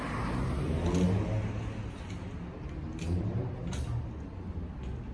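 Car driving past close by, its engine and tyres rising to a peak about a second in and then fading, with another swell of traffic a little after three seconds.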